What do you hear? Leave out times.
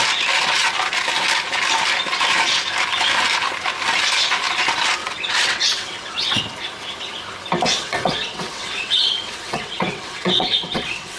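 Wooden spoon stirring and knocking against the sides of a granite-coated pot on a gas burner.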